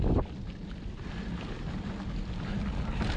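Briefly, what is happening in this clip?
Wind rushing over the microphone of a camera riding a mountain-bike trail, steady and rumbling.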